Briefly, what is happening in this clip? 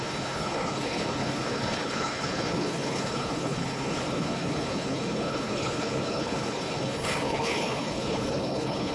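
Heavy horizontal lathe running, turning a large steel drum while the tool cuts its rim: a steady machine hum with several held whining tones over a grinding haze.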